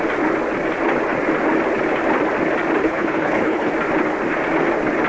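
A steady rushing noise with a faint low hum beneath it, unchanging throughout.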